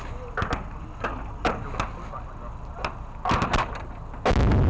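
Blank gunfire: a string of sharp, scattered cracks, then about four and a half seconds in a very loud close blast of a towed field gun firing a blank, overloading the microphone.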